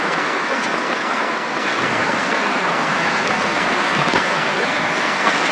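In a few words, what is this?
river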